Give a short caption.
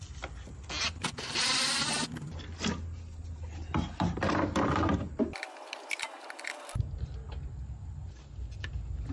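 Hand tools and metal engine parts clicking, knocking and scraping as the top of the engine is taken apart by hand, in several short cuts.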